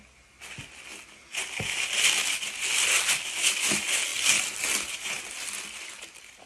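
Shoe-box wrapping and dust bag rustling and crinkling as they are pulled open by hand, with a few light knocks early on, loudest from about a second in and fading near the end.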